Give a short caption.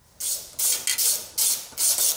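Ratchet wrench with a T40 Torx socket swung back and forth to back out a dashboard fastener.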